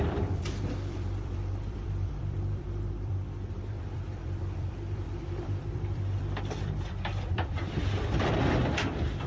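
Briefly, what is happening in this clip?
Creel fishing boat's engine running steadily while wire lobster creels are shot over the stern one at a time.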